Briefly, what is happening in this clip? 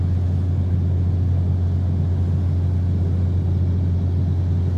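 A boat's engine running steadily under way, a constant low drone with the wash of the wake churning behind the hull.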